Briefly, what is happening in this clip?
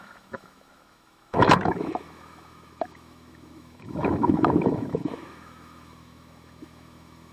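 A diver breathing underwater through a hookah air regulator.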